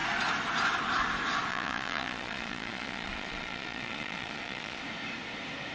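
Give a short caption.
Gresley A4 Pacific steam locomotive passing at speed with its train of coaches.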